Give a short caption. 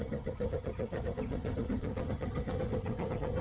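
Ffestiniog Railway Double Fairlie steam locomotive David Lloyd George approaching with its train: rapid exhaust chuffing that grows steadily louder as it draws near.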